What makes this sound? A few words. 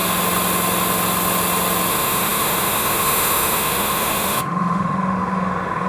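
airbrush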